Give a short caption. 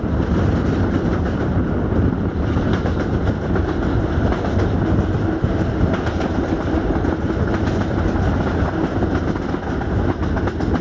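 LDE2100 (060-DA) diesel-electric locomotive running hard, its Sulzer 12LDA28 twelve-cylinder engine loud under the noise of the moving train, heard at the cab's open side window.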